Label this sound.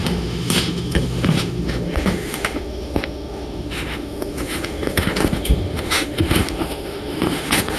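handling noise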